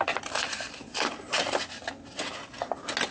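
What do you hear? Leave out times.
A sheet of paper being folded and creased by hand, crinkling and crackling in irregular short snaps as the folds are pressed and shifted.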